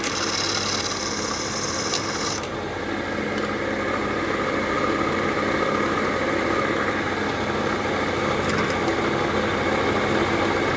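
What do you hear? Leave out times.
Bench drill press motor running steadily while its bit slowly drills out the brass rivets of a Harley-Davidson Panhead clutch hub lining.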